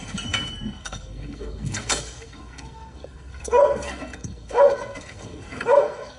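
A dog barking three times, about a second apart, starting about three and a half seconds in.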